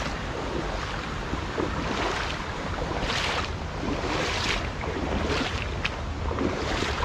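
Steady rushing of river water, with wind on the microphone and several brief rustles scattered through it.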